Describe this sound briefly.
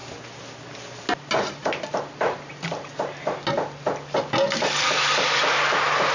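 Sliced mushrooms and vegetables sizzling steadily in an oiled frying pan over a gas flame.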